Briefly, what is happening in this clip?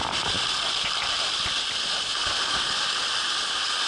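Skis hissing steadily over snow at speed as a husky tows the skier, with wind rushing over the microphone.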